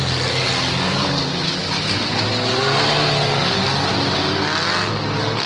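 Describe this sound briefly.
Several demolition derby cars' engines running and revving together, their pitch rising and falling.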